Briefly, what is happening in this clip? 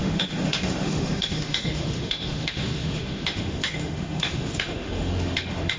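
Hand hammer tapping on the top ring of a steel truck rear wheel hub.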